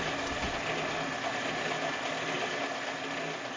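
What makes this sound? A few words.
hum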